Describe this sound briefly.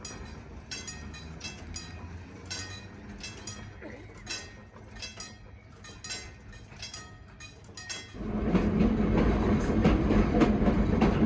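Pacific Electric 'Blimp' interurban electric car #418 running on the track.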